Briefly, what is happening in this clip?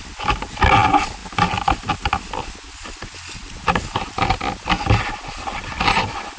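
Handling noise from a handheld action camera: nylon puffer-jacket fabric rubbing and scraping against the camera.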